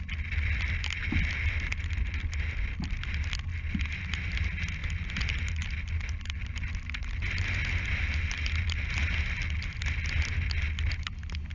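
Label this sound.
wind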